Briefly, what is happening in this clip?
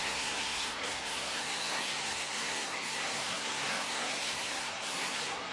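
Gravity-feed paint spray gun hissing steadily as compressed air atomises paint onto a metal motorcycle fuel tank, with a steady hum underneath.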